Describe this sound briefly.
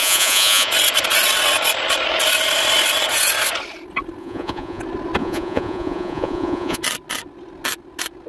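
Arc welding on the sheet steel of an International Scout's front end.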